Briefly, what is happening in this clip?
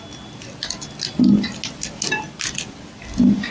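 Pomegranate rind cracking and tearing as gloved hands pull the scored fruit apart. Scattered crisp crackles and snaps come as the segments split open and the arils loosen.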